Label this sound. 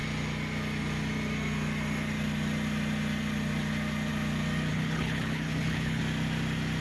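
excavator engine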